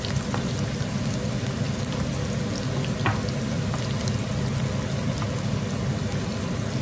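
Chopped onions frying in sunflower oil in a wok, a steady sizzle as they turn glassy, with a few light clicks of a spatula stirring them over a steady low hum.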